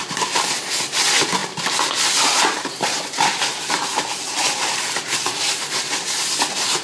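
Paper towel rubbing oil around the inside of a plastic margarine tub: faint rustling and wiping, with a few light clicks and knocks of the plastic.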